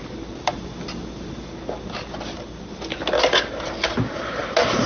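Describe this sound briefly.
Handling noise from a 1:18 Kyosho BMW X6 diecast model car being lifted and turned over in the hands: scattered light clicks, taps and rubs.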